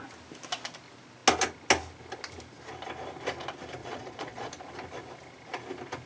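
Hands working with plastic console parts and small hardware: scattered clicks, two louder knocks about a second and a half and one and a half seconds in, then a run of light rattling clicks.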